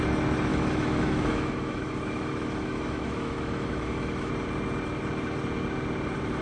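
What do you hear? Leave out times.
Electric bench grinder running while a steel straight-razor blade is ground against its spinning wheel: a steady motor hum under the rasp of steel on the wheel. The sound changes abruptly a few times where takes are cut together.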